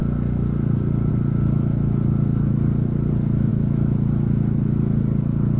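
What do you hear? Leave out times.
A small engine running steadily, a low even hum.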